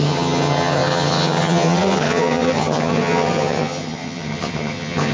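Audi Sport Quattro S1 rally car's turbocharged five-cylinder engine accelerating hard, its pitch climbing for about two and a half seconds. The revs drop with a sharp pop about two and a half seconds in, climb again briefly, then ease to a steadier, quieter note.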